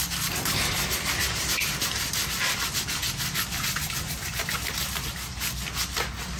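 Hands scrubbing soap lather into a wet, short-coated dog's fur: a continuous run of quick, soft rubbing strokes.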